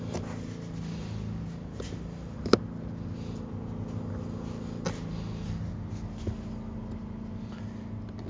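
A few short, sharp clicks as bolts are pushed through the rubber pond liner into the holes of a metal waterfall-filter faceplate, the loudest about two and a half seconds in. Under them runs a steady low mechanical hum.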